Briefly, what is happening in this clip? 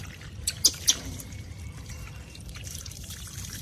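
Water from a garden hose pouring and trickling over a baby monkey being bathed, splashing onto the paving below in a steady stream.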